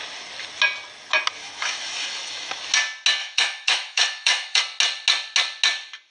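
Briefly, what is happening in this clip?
Ball peen hammer striking a steel rivet set held on a rivet in mild steel sheet, forming the rivet's dome head. A few light taps.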